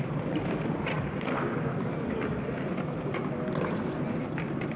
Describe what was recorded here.
Skateboarding on the esplanade, sunny day. Tech Note : Ambeo Smart Headset binaural → iPhone, listen with headphones.